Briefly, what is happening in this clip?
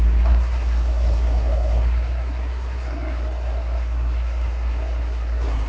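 A large engine running close by, a loud steady low rumble with a humming tone, broken by a couple of sharp knocks.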